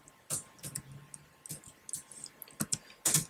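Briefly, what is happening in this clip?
Keystrokes on a computer keyboard during typing: scattered single key clicks.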